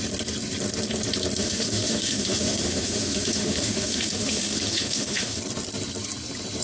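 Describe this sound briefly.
Tap water pouring steadily into a stainless steel kitchen sink, splashing and bubbling into the water pooled in the basin.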